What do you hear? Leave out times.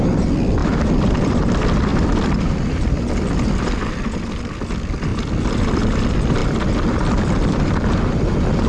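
Mountain bike descending a dirt trail at speed: a steady rush of wind on the camera microphone mixed with tyre noise and the bike rattling over the ground, easing off briefly a few times.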